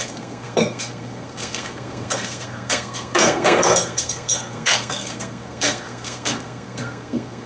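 Metal drill bits and tools clinking and clattering as they are handled and set down on a workbench: scattered knocks, with the loudest run of metallic rattling about three seconds in.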